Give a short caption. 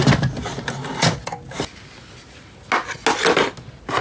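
Clicks, taps and knocks of small objects and a clear plastic drawer organiser being handled and set down on a desk, in five short bursts with quiet gaps between them.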